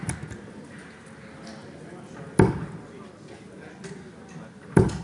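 Steel-tip darts striking a Winmau bristle dartboard: two sharp thuds, about 2.4 and 5 seconds in.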